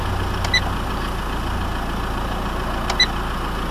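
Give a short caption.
2008 Fiat Doblo's 1.9 JTD Multijet four-cylinder turbo-diesel idling steadily, heard from inside the cabin.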